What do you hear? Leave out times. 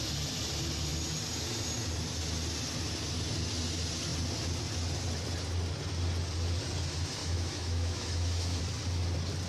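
Large mining haul truck's diesel engine running steadily as the truck drives, heard from inside the cab: a loud, steady low drone with a hiss over it.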